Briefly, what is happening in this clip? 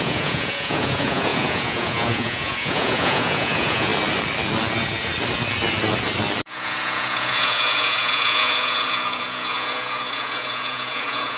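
Handheld angle grinder with an abrasive disc grinding the edge of a leaf-spring steel spear blade, easing off briefly a few times.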